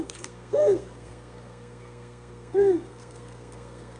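A baby vocalising: three short, high cooing calls, each rising and falling in pitch, the second just under a second in and the third near three seconds in.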